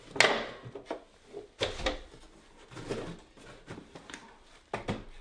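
Plastic clunks and clicks of a Festool dust extractor being opened to take the dust bag out, a series of knocks from its latches and lid, the loudest about half a second in.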